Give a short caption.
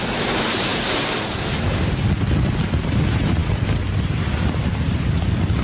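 Hurricane-force wind and driving rain, a dense steady rush.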